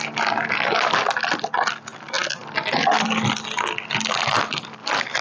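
Clear plastic packaging bag crinkling and crackling in irregular bursts as it is handled and worked open by hand.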